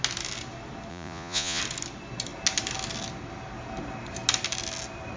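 Small plastic LEGO pieces of a brick-built puzzle box clicking and clattering as it is handled, in four short bursts of rapid clicks.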